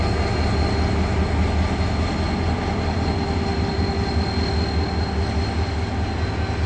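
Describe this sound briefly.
Pakistan Railways HGMU-30R diesel-electric locomotive running as it moves slowly past: a steady low engine rumble.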